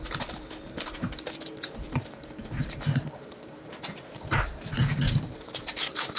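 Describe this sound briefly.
A man eating roast chicken with his hands: irregular chewing and wet mouth clicks, with meat being pulled apart, over a faint steady hum.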